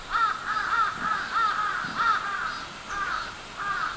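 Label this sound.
crow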